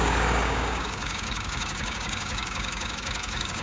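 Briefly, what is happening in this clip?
Tractor engine running a wheat threshing machine, a steady mechanical din.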